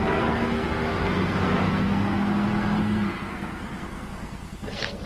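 A motor vehicle engine running steadily. It drops away about three seconds in, leaving a faint rapid low pulsing, and a few sharp clicks come near the end.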